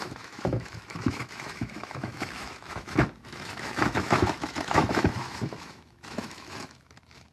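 Cardboard box and packaging rustling and crinkling as the contents are handled and pulled out, with sharp crackles and knocks, dying down about seven seconds in.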